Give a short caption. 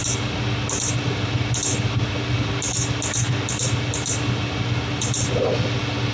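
Computer mouse clicking: about eighteen short, sharp clicks at an irregular pace, many in quick pairs.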